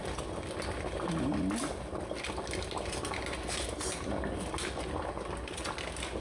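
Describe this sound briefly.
Water simmering in a stainless-steel pan, with light clinks and foil crinkling as foil-covered flan molds are set down in it.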